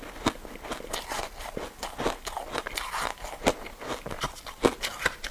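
Layered ice chewed in the mouth: a dense, irregular run of crisp cracks and crunches, with a fresh bite into a new ice bar near the end.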